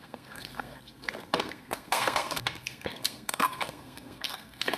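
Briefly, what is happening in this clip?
Close-miked crunching and chewing of bhelpuri, crisp puffed rice and fuchka pieces, in a rapid, irregular run of sharp crunches, with the spoon scraping in the foil bowl.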